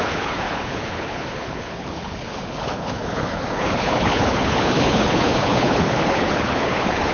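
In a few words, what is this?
ocean waves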